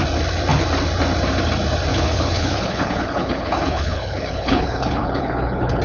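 Diesel engines of crawler excavators running steadily as they work, with a few short knocks from the machines.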